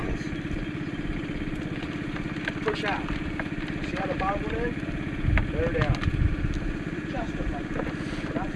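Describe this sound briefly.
An engine runs steadily in the background with a low hum.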